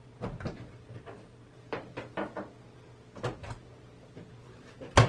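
Several light knocks and clunks as beaver pelts are loaded into an old electric dryer used as a fur drum. Just before the end comes the sharp clunk of the dryer door being shut, the loudest sound here.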